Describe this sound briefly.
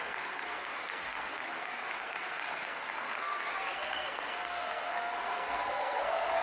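Concert audience applauding after the orchestra finishes, with a few voices calling out.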